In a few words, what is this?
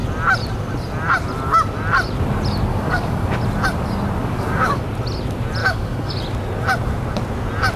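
geese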